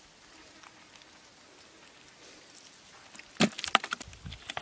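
Low, even outdoor background, then a quick run of sharp knocks and clicks starting a little past three and a half seconds in and lasting about a second and a half.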